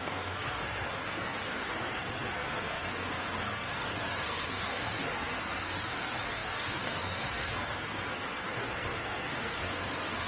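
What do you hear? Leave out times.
Shallow stream running over rock, a steady rushing hiss.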